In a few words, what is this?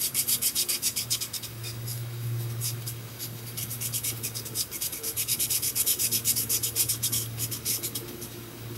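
marker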